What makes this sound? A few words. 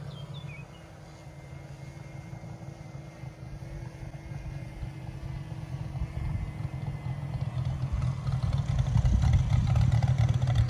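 model aircraft engine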